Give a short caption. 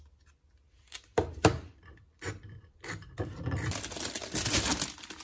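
Kitchen handling sounds of toast being made up: separate clicks, knocks and knife scrapes.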